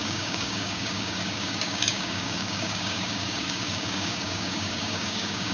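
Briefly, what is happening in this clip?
Rice frying in a nonstick pan, a steady sizzle, with a few scattered sharp clicks as wooden spatulas turn the rice and tap the pan.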